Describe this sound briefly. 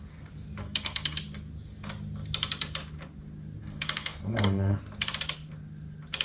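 Ratchet wrench being swung back and forth on a loose nut.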